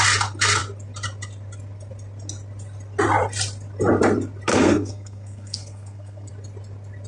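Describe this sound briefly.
Kitchenware handling: an aluminium foil tray of vegetables being moved, clattering and crinkling in several short bursts.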